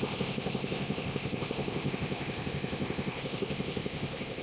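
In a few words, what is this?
band sawmill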